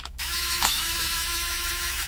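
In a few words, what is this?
electric screwdriver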